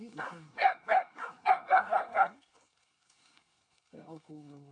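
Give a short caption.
A dog and a puppy play-fighting, with barks, yips and growls coming in several bouts separated by short pauses.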